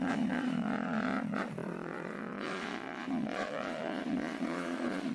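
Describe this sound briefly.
Off-road trail motorcycle engine working up a steep dirt hill climb, its revs rising and falling again and again as the throttle is worked.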